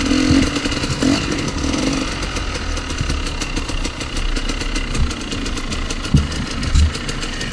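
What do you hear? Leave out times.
2014 KTM 250 XC-W single-cylinder two-stroke dirt bike engine, ridden at low throttle with a couple of sharp knocks.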